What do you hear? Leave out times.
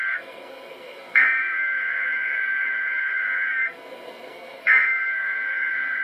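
Reecom R-1630 NOAA weather radio sounding a Required Monthly Test. First come the screechy two-tone data bursts of the EAS SAME header.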